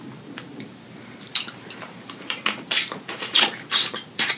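A crawfish being peeled by hand and eaten: a run of sharp crackles from the shell and wet clicks of the mouth, thickest in the second half.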